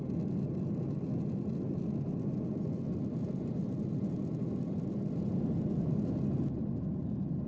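Steady cabin noise of a Boeing 737 airliner in flight, seen from a window seat over the wing: a low rumble of jet engines and rushing air. The high hiss drops away abruptly about six and a half seconds in.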